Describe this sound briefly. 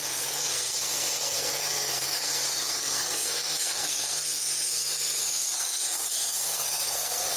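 Turbocharged diesel engine of a red International hot farm class pulling tractor running flat out under full load as it drags the sled.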